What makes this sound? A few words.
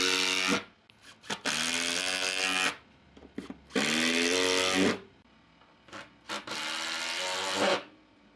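impact driver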